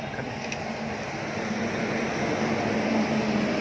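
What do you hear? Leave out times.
A motor running with a steady low hum and hiss, growing gradually louder.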